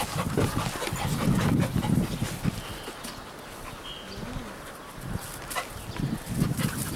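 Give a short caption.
Dog panting close to the microphone, out of breath from chasing a frisbee, in repeated low pulses.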